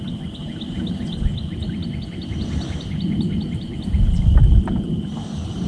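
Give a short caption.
Outdoor ambience with a steady high-pitched chorus of calling animals.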